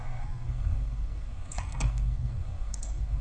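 A few sharp computer mouse clicks on a desk, two of them close together a little past one and a half seconds in, over a steady low hum.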